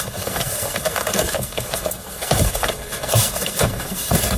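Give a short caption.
Plastic centre-console trim panel of a 2011 Kia Sorento, around the gear shifter and cup holders, being wiggled and pried up by hand while still caught underneath. It gives irregular plastic clicks, taps and creaks.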